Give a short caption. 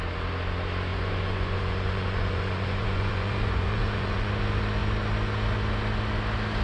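Honda Click i scooter's single-cylinder engine running under way, with a steady rush of riding noise.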